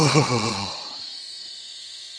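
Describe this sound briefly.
BaByliss Pro Super Motor Skeleton cordless hair trimmer running with a steady, even high-pitched buzz, fairly quiet.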